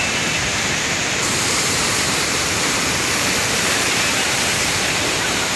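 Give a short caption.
Parvati River in spate, rushing over rocks in muddy whitewater rapids: a loud, steady rush of water.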